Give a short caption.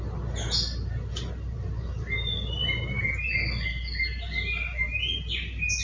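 Birds chirping and whistling in short overlapping calls.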